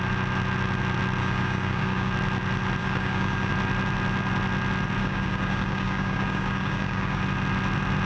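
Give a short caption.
Ultralight floatplane's pusher engine and propeller running at a steady cruise power in flight, an even drone that holds one pitch throughout.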